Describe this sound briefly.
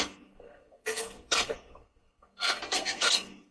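A loaf of bread being torn apart and handled on a ceramic plate.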